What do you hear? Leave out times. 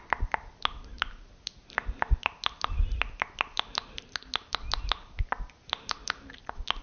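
Fast, wet mouth sounds right up against a microphone.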